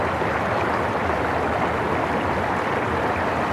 Chem. des Primevères, Aix-les-Bains, France - Bords du Sierroz
Les glouglous du Sierroz renaissance après la sécheresse.
France métropolitaine, France, 16 September 2022